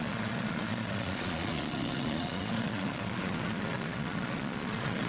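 Big diesel engines of a tracked Claas Challenger 95E and a New Holland T9 articulated tractor running hard under load as they pull against each other on a chain. The sound is loud and steady.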